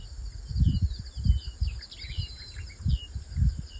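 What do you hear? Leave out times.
Wild birds chirping with many short, repeated calls and a few brief whistles over a steady high hiss, while wind gusts buffet the microphone.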